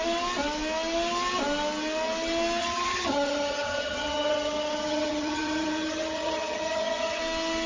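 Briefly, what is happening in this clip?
2014 Mercedes-Benz 1.6-litre turbocharged V6 Formula One engine accelerating up through the gears, its pitch climbing and dropping at each quick upshift.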